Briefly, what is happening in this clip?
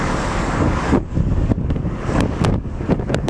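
Wind rushing in through an open rear window of a moving car, over steady road noise.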